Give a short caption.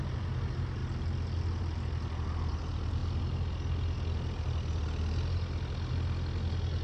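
Farm tractor engine running steadily, holding the same revs throughout.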